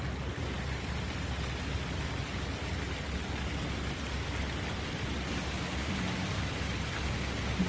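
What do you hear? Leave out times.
Steady rushing noise of wind buffeting the phone's microphone, mixed with choppy harbour water against the seawall.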